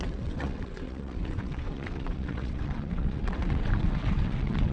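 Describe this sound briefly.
Wind buffeting the camera's microphone while riding, a gusting low rumble over steady road noise.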